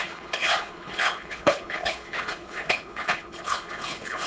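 A spoon stirring thick pumpkin muffin batter in a ceramic mixing bowl: rhythmic scraping strokes, about two to three a second, with a sharp clack of the spoon against the bowl a little under two seconds in.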